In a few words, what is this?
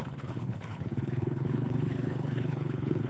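motorcycle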